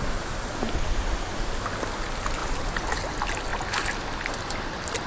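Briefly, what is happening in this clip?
A hooked brook trout splashing at the surface of a still pond, making small, irregular splashes and ticks over a steady background hiss.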